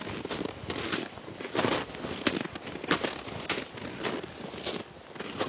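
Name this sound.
footsteps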